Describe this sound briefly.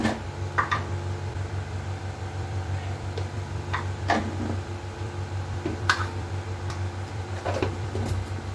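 Steady low electrical hum, with a few light clicks and taps of a steel spoon against a steel bowl as spice powder is tipped into beaten eggs.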